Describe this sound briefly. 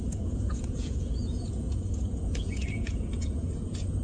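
Wind rumbling on the microphone over open water, with a few faint ticks.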